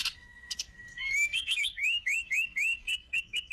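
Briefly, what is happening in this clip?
White-rumped shama (murai batu) singing loudly in an agitated, aggressive mood: bursts of rapid-fire repeated notes, upward-sweeping whistles and short trills, phrase after phrase with brief pauses between them.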